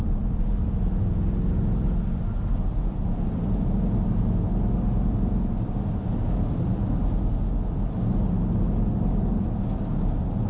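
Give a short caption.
Cabin sound of a 2023 Dodge Durango R/T's 5.7-litre Hemi V8 and its tyres on a wet road at highway speed, a steady low drone as the SUV gently gains speed.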